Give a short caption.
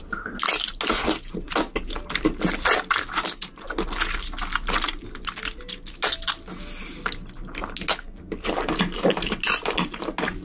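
Close-miked chewing of wide Chinese glass noodles and seafood in spicy sauce: a long run of sharp, wet crunching clicks, with the noodles sucked in at times. The eater thinks the noodles are slightly undercooked.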